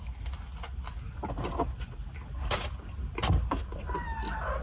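A wavering screech, a little over a second long, starting about four seconds in: an awful screeching sound. It is preceded by a few sharp clicks, the loudest a second before it.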